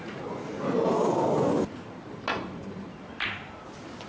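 A loud, breath-like rush of noise lasting about a second that cuts off sharply, then two sharp clicks about a second apart, typical of snooker balls knocking together on the table.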